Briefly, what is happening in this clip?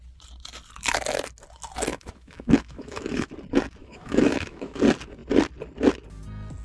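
Close-miked chewing of a Paqui One Chip Challenge tortilla chip.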